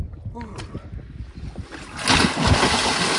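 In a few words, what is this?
splash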